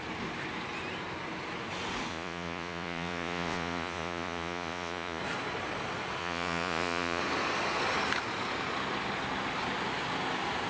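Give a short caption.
City route buses driving through a turn and pulling away, engines running and rising in pitch as they gather speed.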